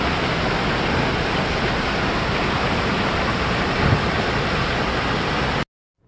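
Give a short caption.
Steady splashing of a plaza fountain's water jets.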